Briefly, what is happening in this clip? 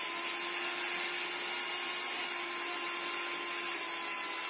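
Electric mixer grinder running with a small steel jar, grinding a thick paste of mint, green chillies and ginger in lemon juice.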